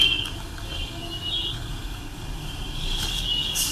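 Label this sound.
whistling tone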